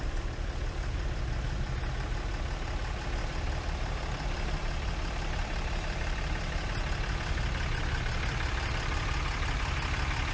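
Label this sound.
car engine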